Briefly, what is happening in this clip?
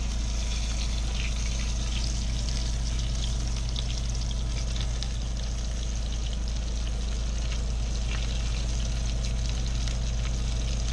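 Oil sizzling and crackling in a skillet as a whole floured yellow bullhead catfish fries in olive oil.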